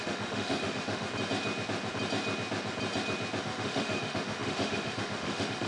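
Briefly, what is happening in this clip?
Toy steam-style locomotive running along plastic track with a steady, rapid clatter and a thin steady whine.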